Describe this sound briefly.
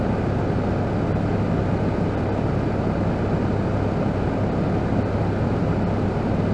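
Small electric fan heater running, its blower giving a steady, even rush of air with a low hum underneath.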